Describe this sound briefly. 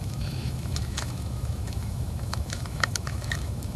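Swiss Army knife's hook-type can opener blade cutting around the lid of a tin can in short forward strokes: scattered small clicks, faint over a low steady rumble.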